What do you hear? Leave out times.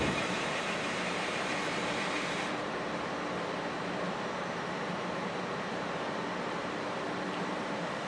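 Automated bottle measurement machine running with a steady hum.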